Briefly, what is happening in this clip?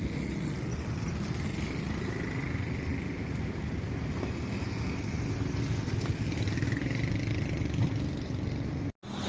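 Road traffic on a busy street.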